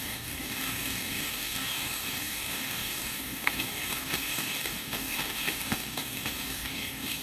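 VEX robot ball intake and flywheel motors running slowly on a low battery with a steady whir. From about three and a half seconds in, irregular clicks and knocks come from the mechanism.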